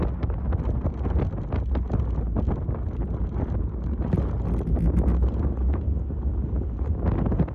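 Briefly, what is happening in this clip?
Honda S2000 driving along at road speed, heard from inside the cabin: a steady low engine and road drone under uneven wind buffeting on the microphone.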